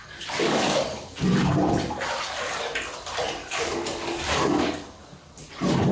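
Water poured from a plastic jug over a wet dog in a bathtub, splashing into the bath in several separate pours, the loudest about one and a half seconds in and near the end.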